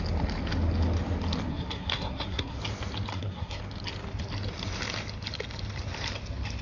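A dog chewing a raw salmon head, with irregular wet clicks and crunches as its jaws work.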